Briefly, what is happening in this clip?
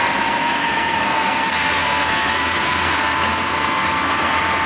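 Handley Page Victor K2's Rolls-Royce Conway jet engines running with a loud whine and rush of noise.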